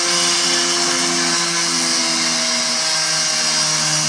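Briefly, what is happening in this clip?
Small battery-powered electric motor spinning a toy car's propeller.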